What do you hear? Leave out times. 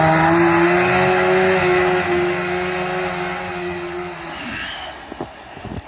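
1986 Trail Manta snowmobile running on its original engine, driving through deep snow: the engine grows louder as the sled comes closer.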